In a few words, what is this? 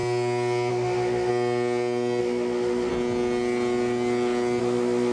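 ship horn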